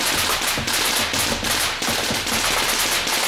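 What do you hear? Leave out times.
SMG 22 belt-fed .22 pellet gun firing full auto at lit glass light bulbs, breaking them.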